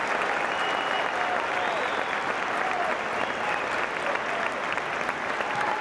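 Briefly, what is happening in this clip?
Audience applauding steadily: a dense rattle of many hands clapping, with a few cheers and calls rising over it.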